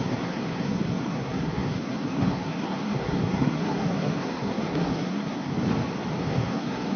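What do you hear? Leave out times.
Grand Geyser erupting: a steady rushing of hot water jetting up and splashing back down, with no pauses.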